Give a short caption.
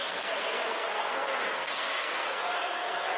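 Ice hockey play heard from rinkside: a steady hiss of skate blades on the ice, broken by about ten sharp clacks of sticks and puck.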